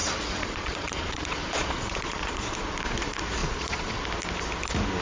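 Handling noise from a camera phone being moved about: scattered light clicks and knocks, the sharpest about three seconds in and a duller knock about four and a half seconds in.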